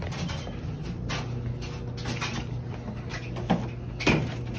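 Footsteps and knocks of handling as a handheld camera is carried through a basement, over a steady low hum. Two short falling squeaks come about three and four seconds in.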